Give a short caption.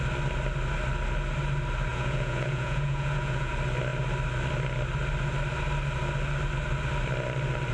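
Biplane's piston engine and propeller running steadily in flight, with wind rushing over the wing-mounted camera's microphone.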